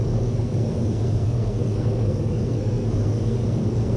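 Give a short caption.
Automotive paint booth's ventilation fans running, a steady low rumble of moving air.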